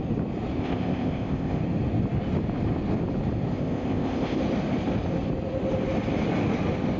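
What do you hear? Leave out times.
Container wagons of a freight train rolling past, a steady heavy rumble of steel wheels on rail.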